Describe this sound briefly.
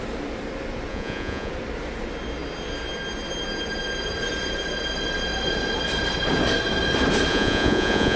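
PATH PA5 subway train pulling out of an underground station: rumble and clatter of the wheels, with a steady high whine over it for the first part.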